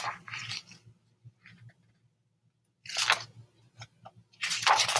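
Paper pages of a hardcover picture book rustling and crinkling as they are turned, in three short bursts.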